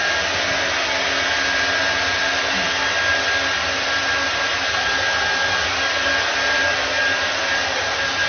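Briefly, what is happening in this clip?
Handheld hair dryer running steadily, blowing warm air over a wet cat's fur: a continuous rush of air with a steady high whine.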